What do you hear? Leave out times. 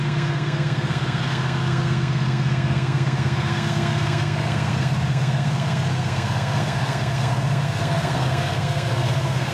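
Mid-train helper diesel locomotives (Montana Rail Link SD70ACe units) pushing a loaded coal train up the grade.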